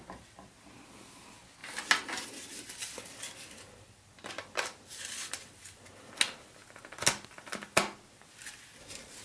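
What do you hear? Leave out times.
Lionel FasTrack O-gauge track sections, plastic roadbed with metal rails, being handled and snapped together.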